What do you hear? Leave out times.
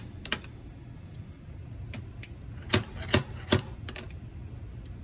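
Slide hammer on a Micro Spot dent-repair power gun pulling a dent out of a steel car panel.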